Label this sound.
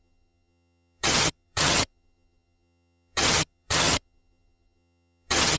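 static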